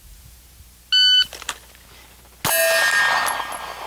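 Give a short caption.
Shot-timer start beep.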